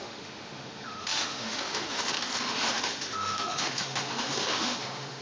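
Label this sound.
scrap metal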